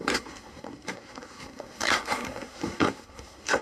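Cardboard mailing box being pulled and torn open by hand: about four short tearing sounds, the loudest a little past halfway.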